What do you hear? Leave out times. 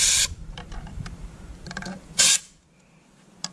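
Spray gun with a long metal nozzle hissing in blasts as it flushes deposits out of a diesel EGR cooler pipe.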